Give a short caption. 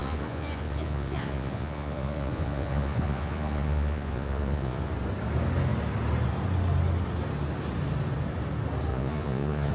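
City street ambience: steady low-speed motor traffic on a narrow street, with passers-by talking in the background.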